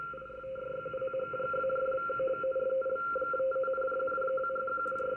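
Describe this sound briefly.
Audio from an SDRplay RSP2 software-defined radio receiver tuned low in the longwave band: steady whistling tones over receiver hiss.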